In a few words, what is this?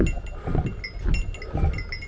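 bear bell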